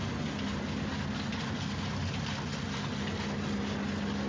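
Heavy 1950 Ruston Hornsby 35 hp single-cylinder horizontal diesel engine running steadily, with a low hum and a fast, even clatter. Its flywheel and drive belts are turning.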